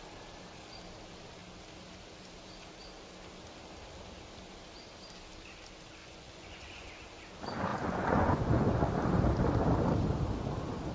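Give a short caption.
Thunderstorm: steady rain with two claps of thunder.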